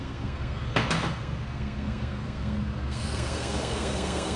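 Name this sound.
spray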